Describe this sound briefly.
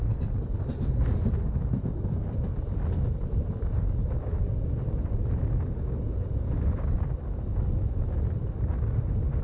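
Rhaetian Railway ABe 8/12 "Allegra" electric train running along the track: a steady low rumble of wheels on rail with a few faint clicks, and wind buffeting the microphone.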